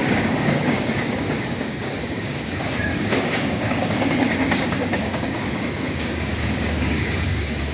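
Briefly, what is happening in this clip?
Mixed freight train rolling past close by, a steady rumble of steel wheels on rail, with wheels clicking over the rail joints.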